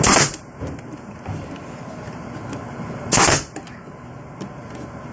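Pneumatic brad nailer firing twice, about three seconds apart, driving brads into a plywood jig.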